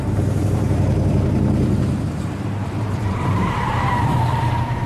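Black Dodge Challenger's engine running loud as the car pulls away, with its tyres squealing briefly about three seconds in.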